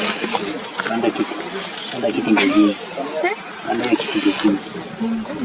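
Low, indistinct voices of people talking, with a few sharp clicks, the loudest about two seconds in.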